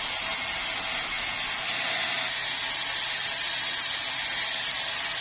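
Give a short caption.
Band sawmill running, its blade sawing red meranti timber, with a steady, unbroken noise throughout.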